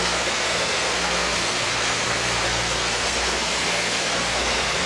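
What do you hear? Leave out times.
Steady rush of water running into and through a live-bait holding tank, with a low hum underneath.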